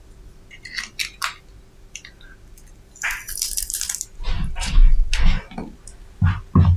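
Handling noise from smartphone repair parts being picked up and moved about: a few light clicks, then a crinkly rustle and several dull knocks, loudest about four and a half seconds in.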